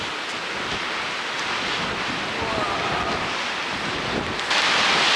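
Strong coastal wind rushing over the microphone, with the wash of the sea below; a louder gust of hiss starts near the end.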